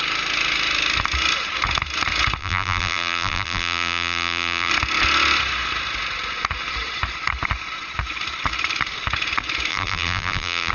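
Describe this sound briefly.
Go-kart engine running at racing speed, heard from the kart itself, its pitch rising and falling through the corners, with heavy buffeting and frequent knocks on the microphone.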